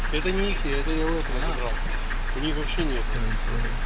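A BMW car's engine idling with a steady low hum, heard from inside the cabin under a person's voice.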